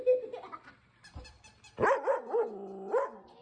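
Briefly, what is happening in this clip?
A puppy and a larger dog play-fighting, barking and yipping.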